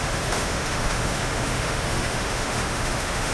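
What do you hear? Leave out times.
Steady rain falling, an even hiss with a few scattered louder drops.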